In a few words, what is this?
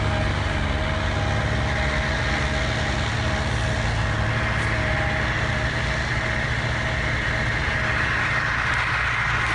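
tractor engine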